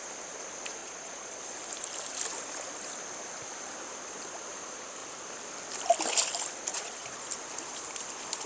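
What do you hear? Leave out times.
Steady hiss of flowing river water, with a few short, louder sounds over it.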